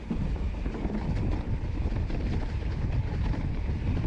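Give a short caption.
Mountain bike being ridden over a rough trail: tyres rolling on dirt and rock, with the bike rattling over the bumps and a steady wind rumble on the microphone.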